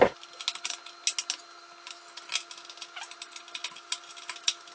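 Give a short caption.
Small sharp clicks and ticks of screws and a screwdriver on a ceiling fan's metal motor housing as the blades are being fastened.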